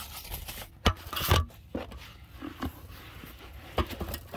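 Packing noises from a plastic ammo can: scraping and rubbing with several sharp knocks, the loudest about one and a half seconds in, as the Jackery 240 power station and its foam inserts are fitted back into the box.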